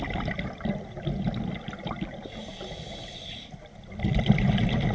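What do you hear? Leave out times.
Scuba regulator breathing underwater.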